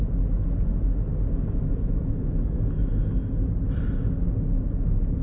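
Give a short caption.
Steady low rumble of road and engine noise heard inside a moving car's cabin.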